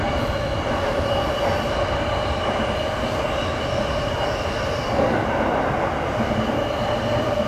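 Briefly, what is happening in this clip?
E217 series electric train running at speed, heard from inside the driver's cab. A continuous rumble of wheels on rail carries a steady whine of several held tones, broken by a few brief knocks.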